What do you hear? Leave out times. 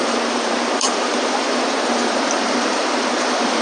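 Three small, sharp clicks from gloved hands handling the plastic light-switch and control housing on the handlebar.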